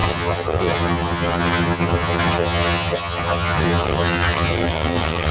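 River current flowing, with wind buffeting the microphone and a low thump about four seconds in.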